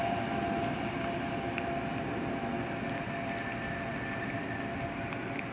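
Passenger train hauled by an El 18 electric locomotive rolling away along the track, its running noise slowly fading. A high wheel squeal dies out about half a second in.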